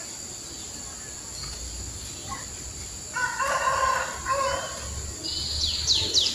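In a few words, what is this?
rooster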